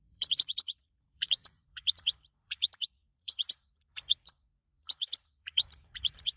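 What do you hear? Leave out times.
European goldfinch twittering: quick, high chirps run together in short phrases with brief pauses between them.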